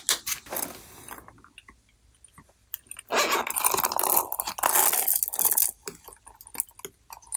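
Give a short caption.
Close handling noise of small objects.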